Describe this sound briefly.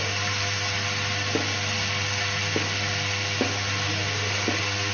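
Vibratory bowl feeder running with a steady low hum, metal M8 automotive clip nuts rattling as they travel round its spiral track, with light irregular clicks.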